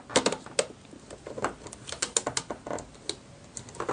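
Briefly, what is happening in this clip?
Irregular small clicks and taps of a metal hook and rubber bands against the clear plastic pegs of a Rainbow Loom as the rubber-band bracelet is pulled off the loom.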